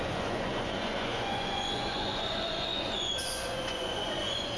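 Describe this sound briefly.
TTC Bombardier T1 subway car running at speed, heard from inside the car.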